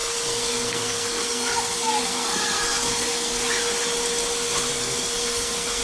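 Shop vac running steadily: a constant rush of air at the hose nozzle with a steady hum.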